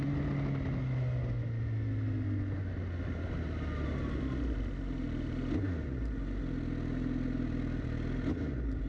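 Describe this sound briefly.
Motorcycle engine running while being ridden.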